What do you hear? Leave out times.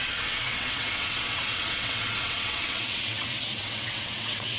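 Play dough jar capping machine running: a steady hiss over a motor hum.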